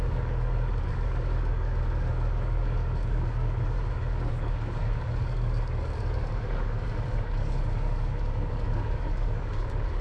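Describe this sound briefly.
Peterbilt 379's Caterpillar diesel engine running with a steady low drone, heard from inside the truck cab.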